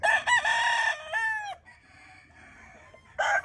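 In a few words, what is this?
rooster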